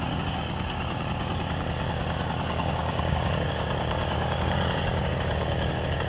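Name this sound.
moped engine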